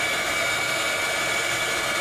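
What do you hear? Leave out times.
Handheld craft heat tool blowing hot air steadily, drying a layer of crackle paste on cardstock so that it cracks.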